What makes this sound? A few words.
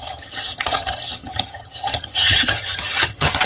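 Blu-ray case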